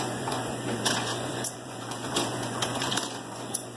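Coins clicking and clinking against each other as they are handled one by one: scattered light clicks at irregular intervals, a few a second.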